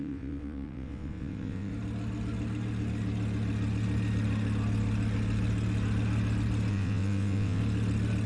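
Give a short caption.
Audi R8 V10 engine breathing through an Fi aftermarket exhaust.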